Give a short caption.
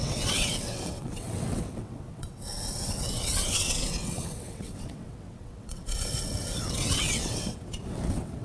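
A steel chef's knife blade is stroked back and forth in light passes across the fine-grit side of a water-wetted Work Sharp whetstone, making a soft, hissy scraping.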